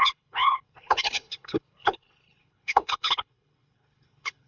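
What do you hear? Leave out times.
Common moorhen and watercock calls mixed together: quick runs of short, sharp notes.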